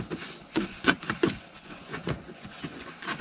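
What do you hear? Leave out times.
Irregular clicks, knocks and rustling of hands and tools refitting a radiator hose and its hose clamp.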